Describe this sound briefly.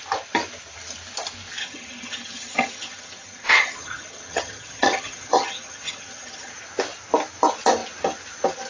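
Chicken sizzling gently in a wok.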